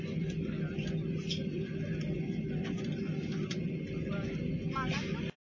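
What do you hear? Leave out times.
Inside the cabin of an Airbus A320-family airliner taxiing after landing: the jet engines' steady drone with a low hum and a steady higher tone.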